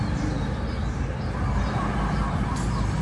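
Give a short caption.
Street ambience.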